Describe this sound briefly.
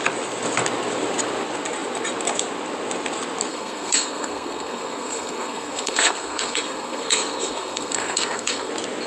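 Plastic snap clips of a Samsung Galaxy S Captivate's housing clicking as the cover is pried off by fingernail: a scattering of sharp clicks.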